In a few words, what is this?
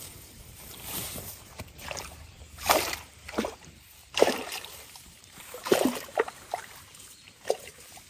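water splash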